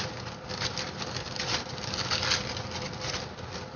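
Tissue paper rustling and crinkling as it is handled on a collage, in short irregular scratchy strokes.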